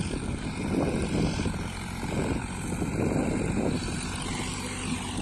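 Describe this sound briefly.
Ford 3600 tractor engine running under load as it pulls a tine cultivator through dry soil, heard at a distance with gusty wind noise on the microphone.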